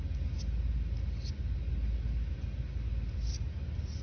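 Several short, faint strokes of a bundle of paint-dipped conifer needles brushing and dabbing on paper, over a steady low room hum.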